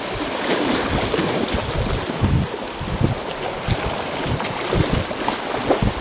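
Small sea waves washing and splashing over shoreline rocks, with gusts of wind buffeting the microphone.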